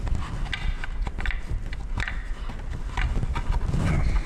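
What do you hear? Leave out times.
Irregular clicks, taps and scrapes of a tool and hands working in the sheave slot of an aluminium masthead, prising at the stuck sheave and its bolt.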